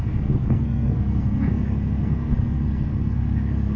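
City bus under way, heard from inside the cabin: the engine and road noise make a steady low drone with a held hum.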